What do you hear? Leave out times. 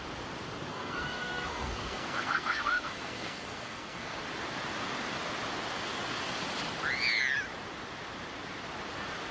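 Rough sea surf breaking and washing up the shore in a steady rush of water, the waves running strong.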